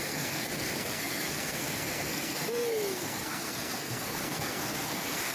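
Steady rushing of a waterfall. About halfway through, a single short call falls in pitch.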